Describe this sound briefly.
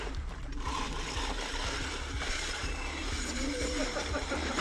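Electric scooter tyres rolling slowly through water and mud, a steady splashing wash over a low wind rumble on the microphone.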